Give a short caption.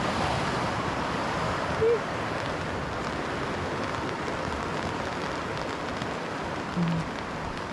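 Shallow creek running steadily over a riffle, a continuous rush of water, in light rain.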